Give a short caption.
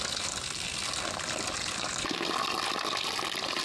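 Water pouring and splashing into a steel bowl as hands wash leafy greens in it. It turns quieter after a sudden change late on.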